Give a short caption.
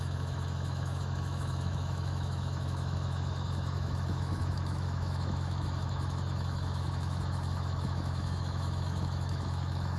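1950 Farmall M tractor's four-cylinder engine running at a steady speed as the tractor drives along, heard close up from the driver's seat.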